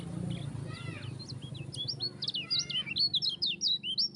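Kecial kuning (white-eye) singing a fast run of short, high whistled sweeps. It starts with a few faint arched notes and becomes a loud, dense burst about two seconds in.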